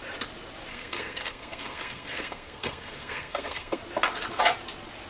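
Fried vadas dropped one by one into a steel bowl of water: irregular small splashes and drips, with a few louder plops near the end.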